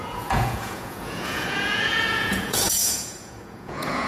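Kitchen utensils and dishes clinking: a light clink about half a second in, then a louder, brief clatter just under three seconds in. A faint wavering tone sounds between them.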